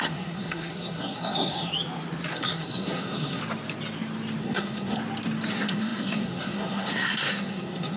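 A few sharp clicks and knocks as a metal-framed screen washer stand is handled and set up, with a short rustling burst near the end and faint bird chirps.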